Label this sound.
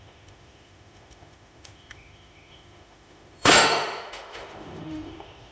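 pistol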